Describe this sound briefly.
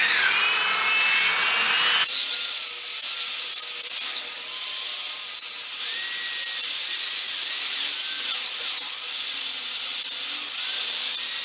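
High-speed rotary tool spinning a small sanding drum against the inside of a stainless steel nut, a high whine whose pitch repeatedly dips and recovers as the drum bears on the metal.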